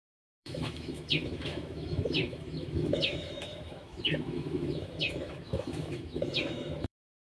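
Birds chirping: short falling calls roughly once a second, over a low, uneven murmur.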